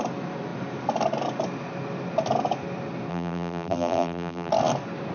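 Steady vehicle engine hum, with about six short, louder sounds breaking in at irregular intervals.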